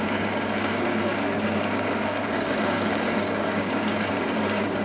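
Drill press running with a 5 mm bit drilling into a metal bar: a steady motor hum under the grinding of the cut, with a thin high squeal about midway for a second. The sound cuts off suddenly near the end.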